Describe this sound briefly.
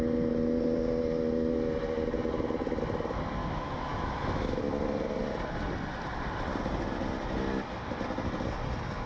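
KTM 300 TPI two-stroke dirt bike engine under way.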